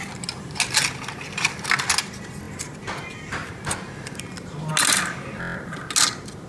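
Plastic model kit parts being handled: scattered short clicks and rustles as the pieces knock against each other and the cardboard box, the loudest and longest about five seconds in.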